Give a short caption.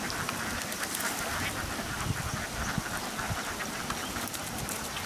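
A flock of ducks quacking, many calls overlapping into a steady din.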